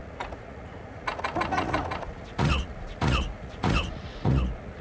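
A locked wooden door with an iron latch being forced: light clicks and rattles of the latch, then heavy thuds against the door about every two-thirds of a second from about halfway in.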